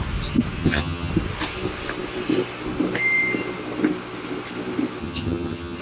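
Close-up eating sounds of two people eating with their hands: chewing and mouth noises with a few sharp clicks of fingers and food against a plate, over a faint steady hum. A brief high beep sounds about halfway through.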